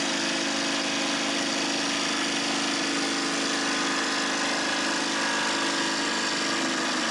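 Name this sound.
jigsaw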